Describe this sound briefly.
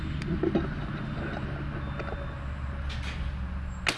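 Shotgun shots on a skeet range: several sharp reports, some in quick pairs, each with a short echoing tail.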